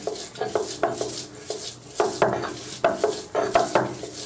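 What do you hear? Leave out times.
Stone pestle grinding on a textured stone slab (sil-pata), crushing fish and herbs into a paste.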